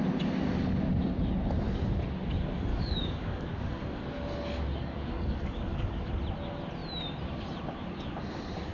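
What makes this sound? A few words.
bird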